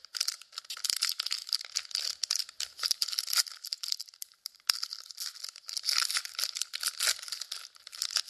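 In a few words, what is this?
card pack wrapper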